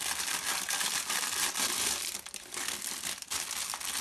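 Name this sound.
plastic wrapper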